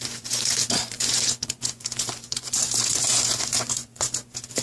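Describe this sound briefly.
Crinkling and rustling of a packet of printed paper napkins as it is picked up and handled, in uneven spurts with short pauses.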